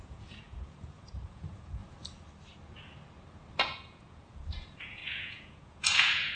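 Snooker cue tip striking the cue ball with a sharp click about three and a half seconds in. A couple of seconds later comes a louder clack as the cue ball, played with swerve to escape a snooker, hits the green ball.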